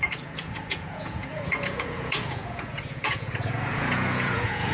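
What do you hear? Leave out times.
Sharp metallic clicks and knocks of a lug wrench on a Toyota Fortuner's wheel lug nuts as they are tightened.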